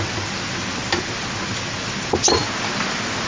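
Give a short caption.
Wood fire burning inside a wood-fired oven.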